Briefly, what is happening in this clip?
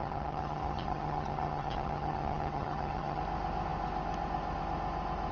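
Tractor engine and hydraulic pump powering the rams that lift a side-tipping grain hopper trailer's body.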